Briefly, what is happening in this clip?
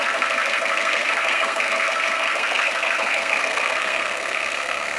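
Beta Marine inboard diesel engine in a narrowboat's engine bay running steadily at low speed, heard close up. Its note shifts to a new pitch a few times.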